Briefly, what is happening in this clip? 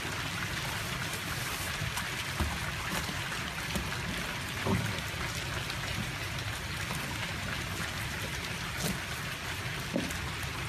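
Steady rain falling, an even hiss, with a few faint taps and clicks here and there.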